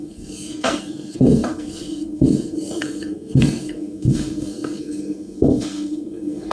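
Rolling pin working paratha dough flat on a board, knocking down against the board about five times as it is rolled, with a steady low hum underneath.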